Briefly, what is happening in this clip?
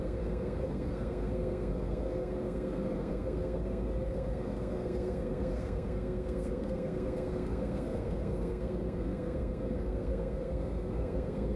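Cabin noise inside a taxiing Airbus A320neo: a steady low rumble from the engines at taxi power.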